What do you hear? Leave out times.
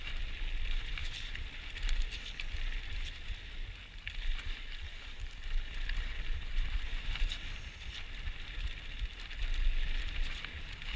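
Mountain bike riding fast down a dirt singletrack: wind rumbling on the camera microphone over the tyres' hiss on dirt, with scattered knocks and rattles from the bike over bumps.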